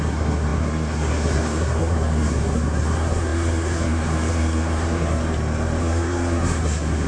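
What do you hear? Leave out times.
Can-Am ATV engine running at a steady cruising speed, an even drone with no revving.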